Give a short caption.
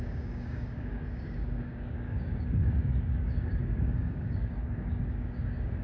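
Refrigeration units on a row of parked refrigerated trailers running, a steady hum over a low rumble.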